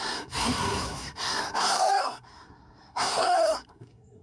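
A man huffing warm breath hard onto a car window to fog the glass: a run of about half a dozen open-mouthed exhalations, each about half a second long. The last two are the loudest and have a hoarse voiced 'haa' in them.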